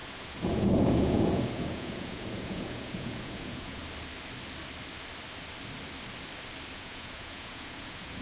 thunder noise 004
single thunder burst with light rain
weather, outdoor, nature